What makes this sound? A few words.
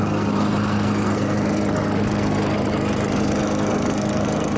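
lawn mower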